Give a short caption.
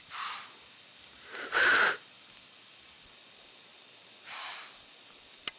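White-tailed doe blowing: four sharp, forceful snorts through the nose.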